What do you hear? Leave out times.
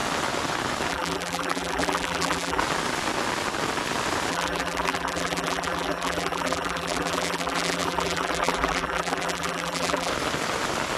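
Heavy rain pouring steadily onto the river surface, a dense even hiss of drops that starts suddenly.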